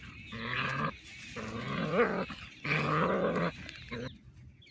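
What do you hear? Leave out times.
Several puppies growling in short, repeated bursts as they play-fight.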